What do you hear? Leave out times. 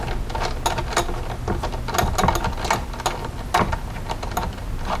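Irregular light clicks and taps of metal parts being handled: a 92 mm throttle body and its bolts being fitted by hand against an LS2 intake manifold during a mock-up.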